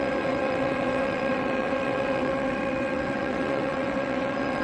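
Tarus CNC gun drilling machine running under power: a steady mechanical hum with a constant whine that does not change.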